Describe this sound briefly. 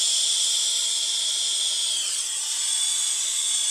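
Handheld gas soldering torch flame hissing steadily as it heats a fluxed copper pipe joint on a ball valve, wavering briefly a couple of times.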